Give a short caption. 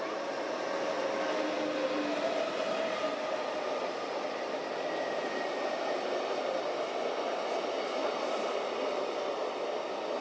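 Locomotive-hauled passenger train rolling past along an underground platform: a steady loud rolling noise from the coaches, with thin squealing tones from the wheels and brakes.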